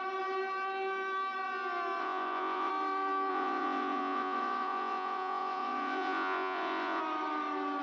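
Civil defence tsunami warning siren sounding loudly in an alert-system test: a wail of several steady tones, some pitches sliding slowly down, with a new rising glide about six seconds in.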